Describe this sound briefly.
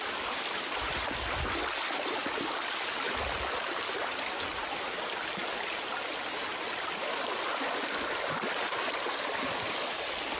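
Shallow, rocky stream running steadily, with splashing as a corgi wades through the water, and a few short low bumps.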